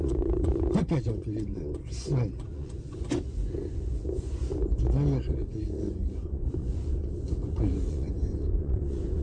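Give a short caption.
Car engine and tyre rumble heard from inside the cabin while driving, a steady low drone.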